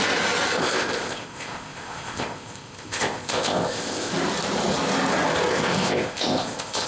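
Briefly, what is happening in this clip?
Utility knife slicing through packing tape along the seams of a cardboard box: long scratchy strokes broken by several sharp clicks and snaps.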